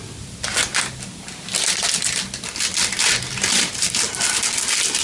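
Plastic filter sleeves crinkling and rustling as close-up lens filters are handled in and out of their pouch, after a couple of light clicks about half a second in.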